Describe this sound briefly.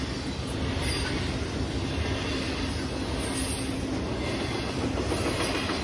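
Intermodal freight train cars, double-stack containers and trailers on flatcars, rolling past steadily. The wheels rumble on the rails with scattered clicks and clacks.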